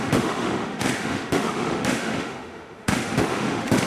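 Aerial fireworks shells bursting in quick succession: about eight sharp bangs, several in the first two seconds, a short lull, then a fresh cluster of bangs near the end, over a continuous hiss and crackle.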